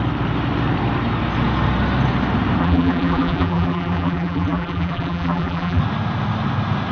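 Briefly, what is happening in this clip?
Claas Lexion 770TT TerraTrac combine harvester working.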